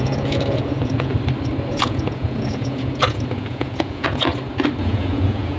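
Water simmering in an electric multicooker pot with shrimp keropok lekor sticks cooking in it: a low steady hum and faint hiss with a few sharp pops, the loudest about four seconds in.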